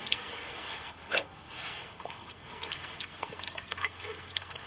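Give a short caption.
A spoon working through thick stew in the pressure cooker pot: irregular wet squelches and slops, with occasional sharp knocks of the spoon against the pot.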